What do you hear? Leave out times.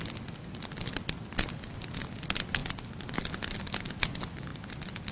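Wood fire burning in a fireplace.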